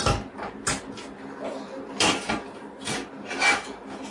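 Handling noise from a computer power supply (SMPS) being reassembled: its circuit board and sheet-metal case knock and scrape together in about five short clatters and rubs, the loudest about two seconds in.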